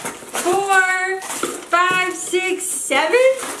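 Mostly a woman's high, excited voice, with light rattling of plastic lure packages as they are lifted out of a cardboard box.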